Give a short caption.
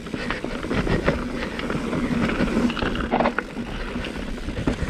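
Mountain bike riding down a dirt trail: continuous rolling noise of tyres over dirt and rocks, with frequent rattles and knocks from the bike.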